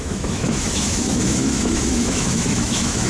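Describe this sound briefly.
A steam-hauled passenger train running along the track, its carriage wheels giving a steady rumble with irregular clicks over the rail joints.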